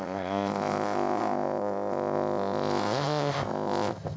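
Mazda RX-7's engine being revved repeatedly and loudly: the pitch climbs, holds high for a second or so, falls back and climbs again several times.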